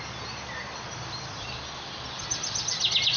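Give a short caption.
Outdoor ambience with a steady low hum and scattered bird chirps.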